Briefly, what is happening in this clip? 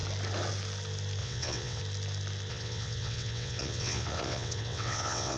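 Steel spatula stirring and scraping thick masala gravy in a steel pot as it fries with a faint sizzle.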